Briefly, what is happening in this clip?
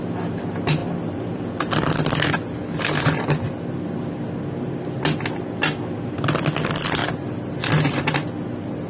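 A deck of oracle cards being shuffled by hand.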